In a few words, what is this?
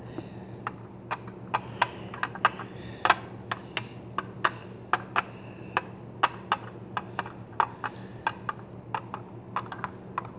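Lego bricks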